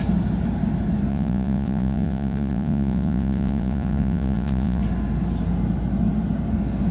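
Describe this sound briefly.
Diesel engine of a JCB 3DX backhoe loader running steadily under load while its backhoe arm digs soil, with a few brief faint knocks.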